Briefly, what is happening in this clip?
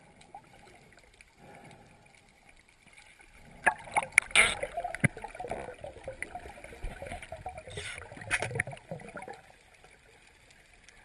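Muffled water movement and gurgling heard through an underwater camera, swelling and fading unevenly.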